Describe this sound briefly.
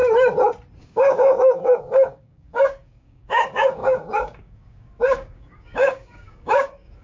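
A dog barking repeatedly. It opens with three long, wavering calls.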